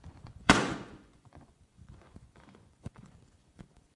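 A toy balloon bursting once, a sharp bang with a short echoing tail about three-quarters of a second in. It is popped to mark a contestant's wrong answer. A few faint knocks follow near the end.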